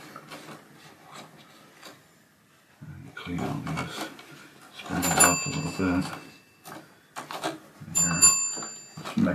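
The 10-point chime bell on a 1972 Williams Honey pinball's match unit rings briefly twice, about five and eight seconds in, as it is knocked while the unit is wiped with a cloth. Cloth rubbing and handling noise run around the rings.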